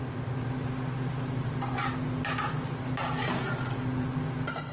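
A slotted metal spatula knocks and scrapes against a metal frying pan and a ceramic plate as fish and sauce are scraped out of the pan. Sharp clinks start about two seconds in, and the metal rings briefly near the end.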